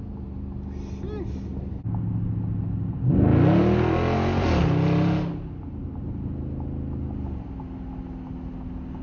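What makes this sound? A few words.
car engine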